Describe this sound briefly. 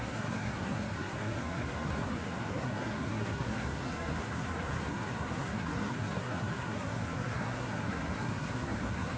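Engine-driven rice thresher running loud and steady while bundles of rice stalks are fed into it.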